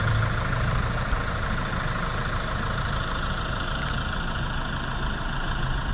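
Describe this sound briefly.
Kubota L6060 tractor's four-cylinder diesel engine idling steadily.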